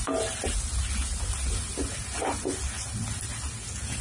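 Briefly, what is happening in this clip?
Onion and spice paste frying in oil in a kadai, sizzling faintly while a spatula stirs it.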